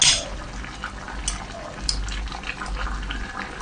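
One sharp knock of a wooden spatula against a metal karahi, then a few faint ticks and drips as tomato skins are picked out of the simmering mutton broth.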